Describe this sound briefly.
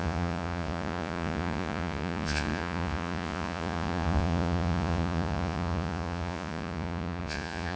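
Steady rush of wind and surf, with a metal utensil clinking a few times against a stainless-steel pot as noodles are lifted out.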